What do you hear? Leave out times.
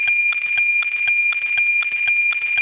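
NOAA 19 weather satellite's APT image signal, received and demodulated by a software-defined radio.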